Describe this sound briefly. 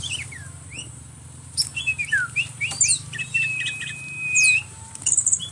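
Tame mynas and an oriental magpie-robin chirping and calling close by in quick, varied notes and glides.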